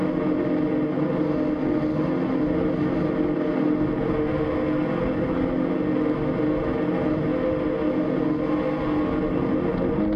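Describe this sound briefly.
A steady, unbroken droning hum made of several held low tones.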